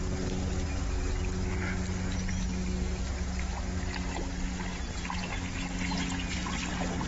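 Water trickling and running, with a faint steady low hum and a few small ticks.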